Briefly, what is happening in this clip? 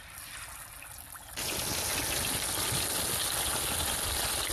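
Baby stingrays deep-frying whole in hot oil.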